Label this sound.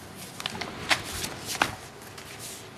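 paper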